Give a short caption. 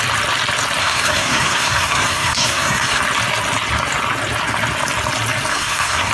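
Chicken breast fillets sizzling gently in a frying pan, bubbling in the water they have released, with small crackles throughout.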